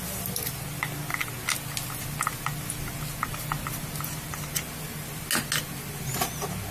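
Plastic faucet parts being handled during a repair: scattered light clicks and taps, with a sharper double knock about five seconds in.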